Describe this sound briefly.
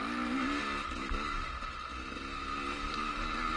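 Dirt bike engine heard from on the bike, its revs rising and falling over and over as the throttle is worked on a rough trail, with a few sharp knocks from the bike over bumps.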